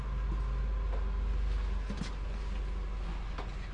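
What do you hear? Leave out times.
Several sharp clicks and knocks of tools and parts being handled during an oil change, over a steady low rumble.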